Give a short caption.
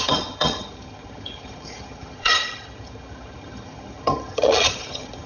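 Metal serving spoon clinking against a stainless steel pot and a ceramic plate while rice is dished out.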